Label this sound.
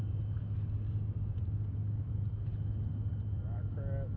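engine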